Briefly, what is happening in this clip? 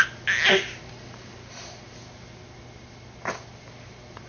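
Four-month-old baby fussing while on his tummy.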